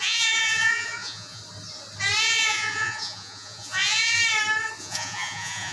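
A sick long-haired Persian cat meowing three times, each meow about a second long and rising and falling in pitch.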